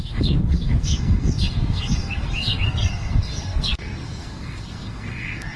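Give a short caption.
Small birds chirping rapidly over a heavy low rumble.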